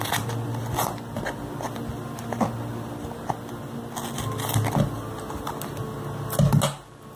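Scissors cutting through card stock and double-sided adhesive tape to trim the excess: a series of faint, short snips. A louder thump comes near the end.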